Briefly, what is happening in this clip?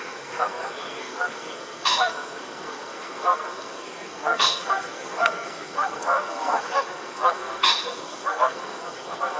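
A flock of Canada geese honking almost continuously, many short overlapping calls from birds on the water.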